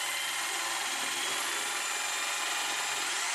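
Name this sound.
jigsaw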